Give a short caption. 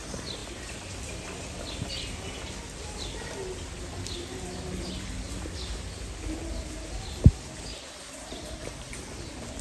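Steady rain falling on a garden.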